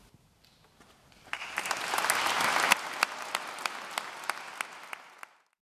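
Audience applauding in a reverberant church, starting about one and a half seconds in after a short hush, swelling quickly, then thinning to scattered claps. It cuts off suddenly near the end.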